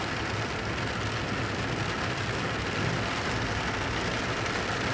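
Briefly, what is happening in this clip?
Heavy rain and hail pelting a car's roof and windshield, heard from inside the cabin as a steady dense hiss.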